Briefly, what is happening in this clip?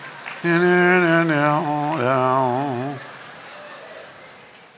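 A man's voice doing a vocal drum roll.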